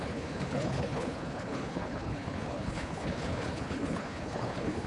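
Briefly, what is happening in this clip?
Norfolk Southern mixed freight train's cars rolling past: a steady, loud rumble of steel wheels on rail with clickety-clack over the rail joints.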